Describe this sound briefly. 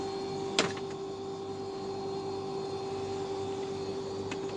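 Steady machine hum with a constant pitched drone, like a running air-conditioning or refrigeration unit. Over it come light knocks and rattles of plastic crates being handled.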